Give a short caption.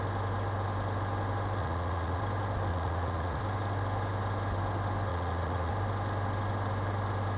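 A Farmall Cub tractor's four-cylinder flathead engine running steadily, a low, even drone.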